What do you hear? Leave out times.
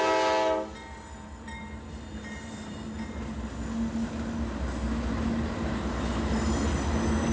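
Locomotive air horn sounding the grade-crossing signal: two long blasts, a short one and a final long one, the standard warning for a road crossing ahead. Under it runs the rumble and high wheel squeal of the moving train, which builds after the last blast.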